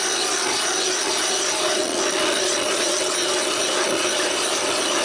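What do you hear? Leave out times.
Ice auger drilling down through snow and ice.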